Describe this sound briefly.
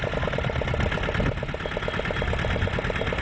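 An engine running with a fast, even chugging.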